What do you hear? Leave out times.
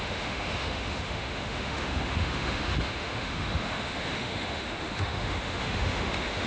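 Sea waves breaking and washing over rocks at the foot of a cliff: a continuous surf wash that swells louder a few times, with wind buffeting the microphone.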